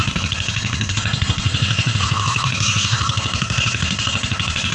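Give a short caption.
A small engine running steadily with a fast, even thudding beat, with thin wavering high tones above it.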